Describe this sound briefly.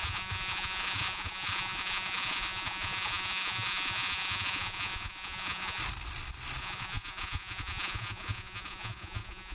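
Mitsubishi Lancer Evo IX rally car's turbocharged four-cylinder engine revving hard, its pitch climbing again and again as it accelerates, with heavy wind and road noise on a camera mounted on the car's side.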